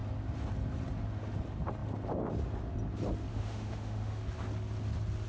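Small boat's outboard motor running steadily at speed across choppy water, with wind buffeting the microphone and water splashing against the hull, loudest a couple of seconds in.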